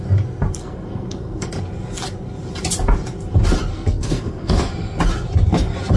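A wooden spoon stirring a stiff oat flapjack mixture in a stainless steel mixing bowl, scraping and knocking against the metal. The knocks come in an uneven run of clicks, starting about two and a half seconds in.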